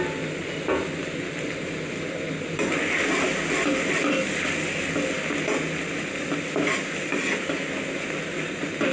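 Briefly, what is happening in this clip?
Metal spatula stirring and scraping scrambled egg bhurji in a kadhai, knocking against the pan in irregular sharp clicks, over a faint steady frying sizzle.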